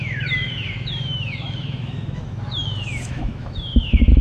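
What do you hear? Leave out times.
Birds calling again and again, each call a clear whistle that slides down in pitch, over a steady low hum.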